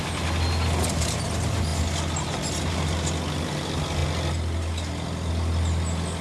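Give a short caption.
Heavy vehicle engine running steadily with a deep, even hum.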